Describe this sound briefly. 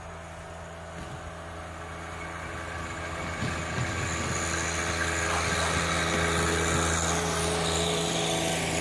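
John Deere 1025R compact tractor's three-cylinder diesel engine running while it plows snow.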